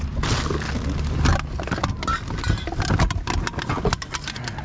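Rubbish being rummaged through by hand: plastic bags and packaging rustling and crinkling, with bottles and cans knocking and clinking against each other, over a steady low hum.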